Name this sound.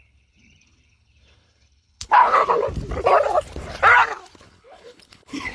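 dog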